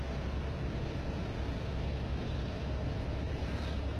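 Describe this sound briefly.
Coach's diesel engine and road noise heard from inside the cab while driving, a steady low rumble.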